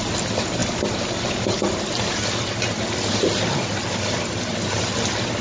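Sliced onions sizzling in hot oil in a pot as a wooden spatula stirs them, with a few sharp knocks of the spatula against the pot, the loudest about one and a half seconds in.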